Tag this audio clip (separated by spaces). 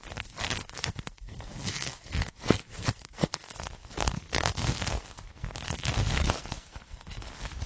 Foley handling-noise onesoundperday2018 wallet